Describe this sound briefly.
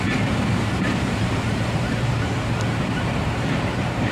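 Railway passenger coaches rolling away over jointed track, rumbling with scattered wheel clicks.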